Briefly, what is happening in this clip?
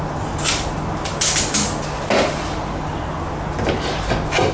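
Scissors snipping and adhesive tape being handled.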